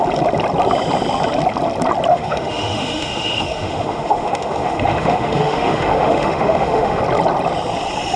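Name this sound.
scuba bubbles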